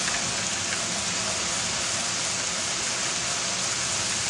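Heavy thunderstorm rain pouring steadily, a dense, even hiss.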